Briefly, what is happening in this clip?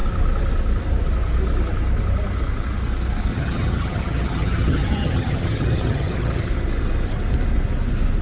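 A city bus's diesel engine running close by, a steady low drone, over the continuous noise of street traffic.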